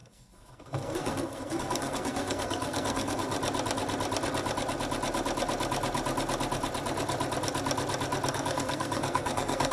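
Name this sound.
sewing machine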